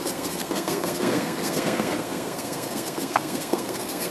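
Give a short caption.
Writing by hand on paper: continuous scratching of the writing tip across the page, with a few light taps.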